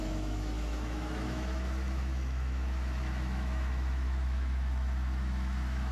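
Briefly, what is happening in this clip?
Diesel engine of a double-drum asphalt roller running steadily while it compacts fresh asphalt.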